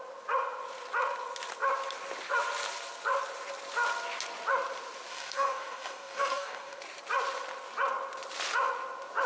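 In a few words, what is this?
dog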